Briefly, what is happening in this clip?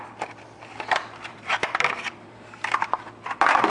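Plastic ice cube trays clattering and knocking together and against the cupboard as a small child handles them: scattered sharp clicks.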